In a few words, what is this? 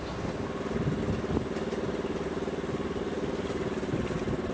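vehicle engine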